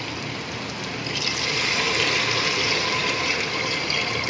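Water poured in a steady stream from a vessel into a pressure cooker of fried mutton masala, starting about a second in.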